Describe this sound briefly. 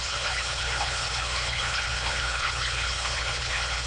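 Battered chicken pieces deep-frying in the hot oil of an electric deep fryer.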